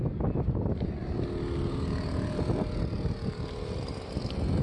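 Wind rumbling on the microphone, uneven and loud, with a faint steady hum behind it for a second or so.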